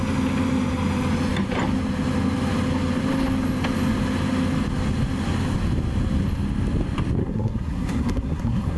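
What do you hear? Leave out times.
Caterpillar 320D hydraulic excavator's six-cylinder diesel engine running steadily under digging load, with a constant whine over the engine drone. A few sharp knocks come from the bucket working the soil.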